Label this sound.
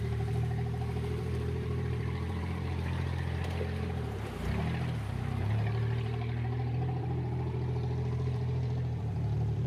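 car engine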